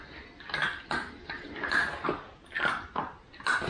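Whippet puppy chewing treats taken from the hand, a run of short, sharp crunches at uneven intervals.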